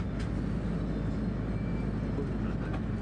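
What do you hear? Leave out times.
Steady low rumble and hum of an E2 series Shinkansen heard from inside the passenger car as it runs slowly along the station platform, with a few faint clicks.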